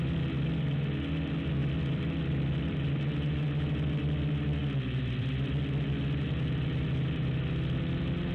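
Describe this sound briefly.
Blade mQX micro quadcopter's electric motors and propellers running in flight right beside the onboard camera, several steady tones that drift up and down in pitch as the motor speeds change.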